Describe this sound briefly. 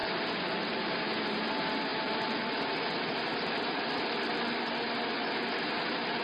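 Small wheat flour milling machine running while grinding wheat: a loud, steady mechanical hum and rush with a few faint steady tones, unchanging throughout.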